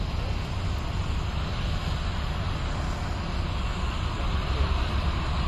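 A jet airliner's engines heard from a distance as it rolls along the runway: a steady rumbling roar that grows a little louder near the end.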